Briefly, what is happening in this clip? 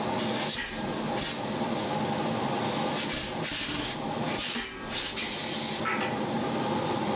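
DIY pneumatic power hammer with a 70 lb solid steel head, striking a red-hot steel bar held in a spring swage tool in a fast, continuous run of blows, some louder than others.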